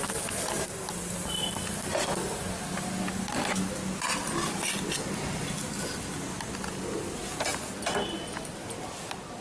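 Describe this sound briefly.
Oil sizzling under a masala dosa on a hot tawa, with a steel spatula scraping and knocking on the pan as the dosa is folded.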